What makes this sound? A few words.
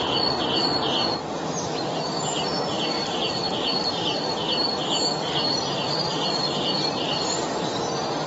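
songbird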